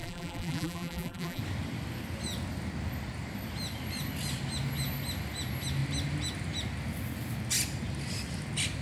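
Monk parakeets calling: a quick run of short high chirps, about four a second, in the middle, then two short harsh squawks near the end, over a steady low rumble of city traffic.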